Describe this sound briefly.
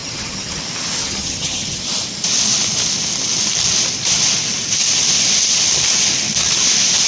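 Tall grass rustling as it is gathered by hand and cut with a sickle.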